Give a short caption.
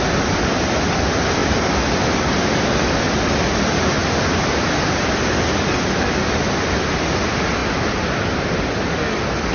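Steady, even rushing of fast-flowing water, unbroken throughout.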